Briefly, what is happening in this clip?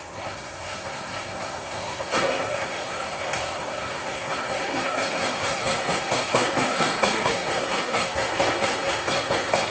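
Two short blasts of compressed air from a blow gun.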